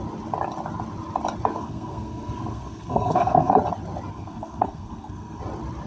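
Light handling sounds of stuffing mushroom caps by hand: scattered small clicks and taps of fingers and mushroom against a stainless steel bowl, with a louder brief rustle of scooping the filling about three seconds in.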